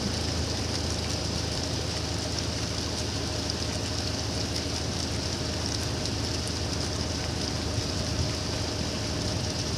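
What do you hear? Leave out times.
Motorboat engine running steadily under way: a constant drone with a steady hiss over it.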